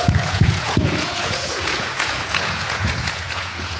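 Audience applause and cheering, with a few loud thumps in a steady beat in the first second, then the applause dies away.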